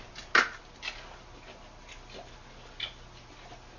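Light clicks and taps of a spice container and measuring spoon as a teaspoon of pepper is measured into a saucepan: one sharp click about half a second in, then a few fainter ticks.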